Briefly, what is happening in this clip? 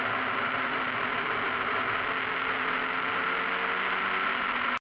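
Mazda MX-5 race car's four-cylinder engine running at steady revs, heard from inside the cockpit.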